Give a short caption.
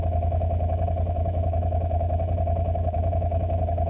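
ATV engine idling steadily while the machine stands still.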